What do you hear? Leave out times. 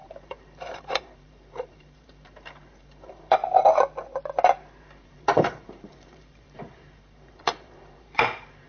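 Plates and a serving utensil clinking and knocking on a countertop as food is dished up.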